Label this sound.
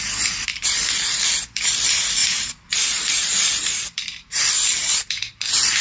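spray can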